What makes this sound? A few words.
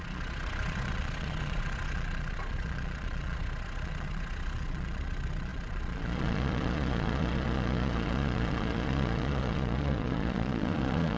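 tractor engine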